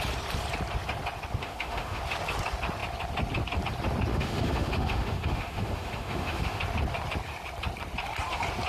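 A boat's engine running with a steady, rapid ticking, about six ticks a second, under wind buffeting the microphone. A short sharp sound comes near the end.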